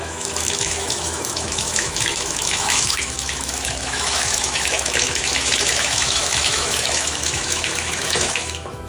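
Water running hard from the tub spout of a Delta 1600-series tub/shower faucet into the bathtub, as its flow is tested after a new cartridge and seats are fitted. The water comes on just after the start and is shut off near the end.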